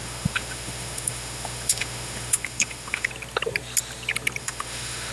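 Typing on a computer keyboard: irregular light key clicks, sparse at first and coming more quickly from about one and a half seconds in.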